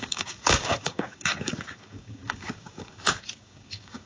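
Scissors snipping through clear packing tape on a cardboard box: two sharp snips, one under a second in and one about three seconds in, with fainter crackling of the tape between.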